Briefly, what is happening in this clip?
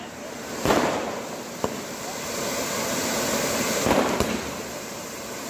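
Fireworks going off: a continuous crackle of bursting firecrackers with a handful of louder sharp bangs spread through.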